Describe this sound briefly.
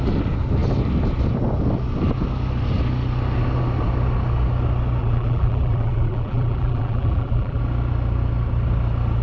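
Motorbike engine running steadily at cruising speed, with wind and road noise.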